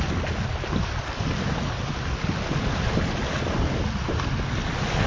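Wind buffeting the microphone with a heavy rumble, over the steady wash of sea waves.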